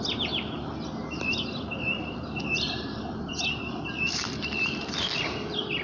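Small songbirds chirping and twittering, with rapid short chirps and a repeated warbling note, over a steady low background rumble.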